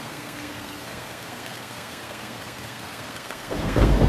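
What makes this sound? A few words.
thunderstorm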